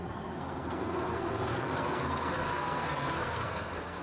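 Centre lathe started at its switch, the motor and headstock drive running with a whining hum that builds over the first two to three seconds. A click comes about three seconds in, after which the sound starts to die away.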